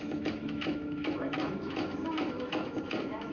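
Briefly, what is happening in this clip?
Chihuahua puppy licking at the metal ball-valve spout of a hanging water bottle.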